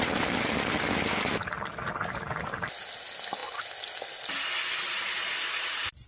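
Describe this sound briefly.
A quick string of short camp-sound clips, each cut off abruptly. They are steady hissing and bubbling, among them a pot of rice boiling over a wood fire.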